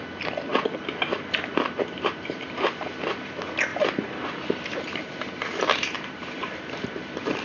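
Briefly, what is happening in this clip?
Biting and chewing beef rib meat off the bone: a steady string of irregular, crisp mouth clicks and crunches.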